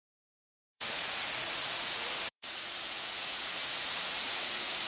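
Steady hiss of fountain water jets spraying and splashing. It starts abruptly about a second in, breaks off for a moment about 2.3 s in, and cuts off abruptly near the end.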